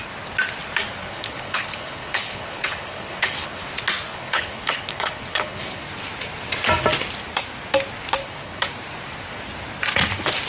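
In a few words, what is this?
chopping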